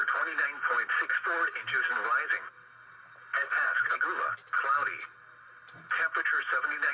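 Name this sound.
weather radio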